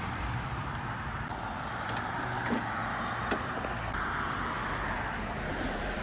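Walk-behind lawn mower's small gasoline engine running steadily, with a few faint ticks.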